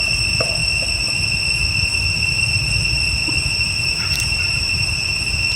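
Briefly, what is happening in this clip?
Steady high-pitched drone of insects, one unchanging tone, over a low rumble.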